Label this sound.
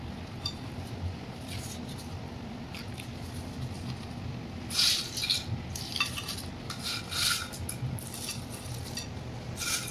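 dishes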